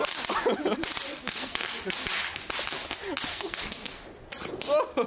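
A small consumer ground firework spraying sparks, making a dense hissing crackle that stops about four seconds in.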